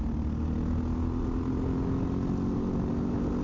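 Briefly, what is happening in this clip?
Briggs & Stratton LO206 four-stroke single-cylinder kart engine at racing speed, its pitch climbing as it accelerates and falling as it slows for corners.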